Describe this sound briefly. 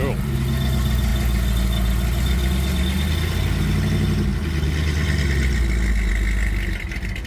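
Hot rod roadster's engine running as the car pulls slowly past and away, with a deep, steady exhaust note.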